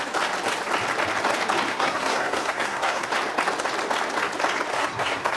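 Audience applauding: steady, dense clapping from many hands.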